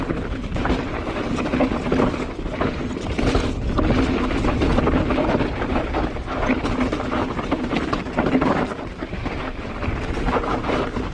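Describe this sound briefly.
Mountain bike riding down a dirt trail: wind buffeting the microphone over continuous tyre noise, with scattered knocks and rattles from the bike over bumps.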